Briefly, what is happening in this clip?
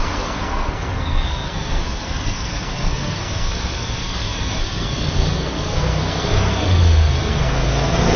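City road traffic: vehicles passing with a steady engine and tyre rumble that swells a few times as vehicles go by.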